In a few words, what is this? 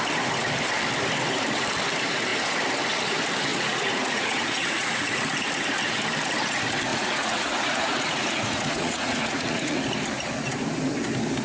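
steam locomotive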